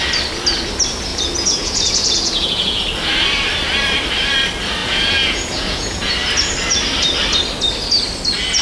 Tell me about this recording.
spring forest ambience in Buki nature reserve. (roland r-07)